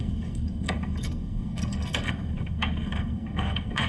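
A few sharp, scattered clicks and taps as an RJ45 plug on a drop cable and its EMC gland fittings are pushed into the port of a lightning protection unit, over a steady low hum.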